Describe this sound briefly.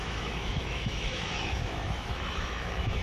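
Single turboprop engine of a Cessna 208B Caravan, a Pratt & Whitney PT6A, running steadily as the aircraft rolls along the runway after touchdown.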